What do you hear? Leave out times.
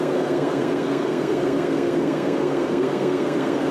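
Steady roar of a forge.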